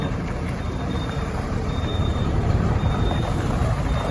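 Volkswagen Constellation 24.250 truck's diesel engine running steadily as it manoeuvres, with a faint high reverse-alarm beep repeating about once a second.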